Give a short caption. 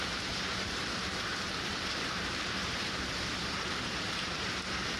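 Steady rain falling on a ferry deck and the water around it, with a faint low hum running underneath.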